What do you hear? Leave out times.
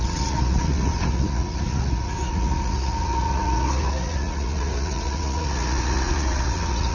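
JCB backhoe loader's diesel engine running under working load as the backhoe arm digs soil, with a steady whine over the engine drone.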